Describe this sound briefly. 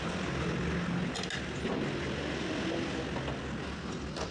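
Steady rumble of motor vehicle engine noise in the background, with a few sharp clicks and knocks as motorcycle body parts and fittings are handled.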